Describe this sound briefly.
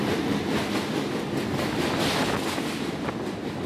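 Passenger train running at speed across a steel truss railway bridge, heard from an open coach door: a loud, steady rumble with continuous clatter of the wheels on the rails.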